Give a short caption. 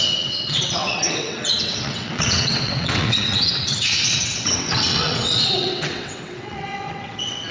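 Game sound in a gymnasium: a basketball bouncing on the hardwood floor again and again amid players' indistinct voices and calls, all echoing in the large hall.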